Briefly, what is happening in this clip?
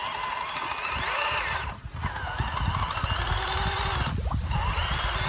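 Electric motor and gear drivetrain of a scale RC rock crawler whining while driving through muddy water, the whine rising and falling in pitch with the throttle.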